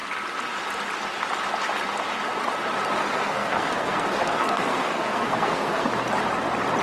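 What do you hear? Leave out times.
Steady rush of river water washing and splashing.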